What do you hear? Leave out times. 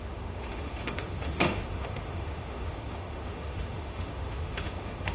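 Irregular clicks and taps of stiff insulated wires being bent and pushed into a plastic electrical box, over a steady low hum.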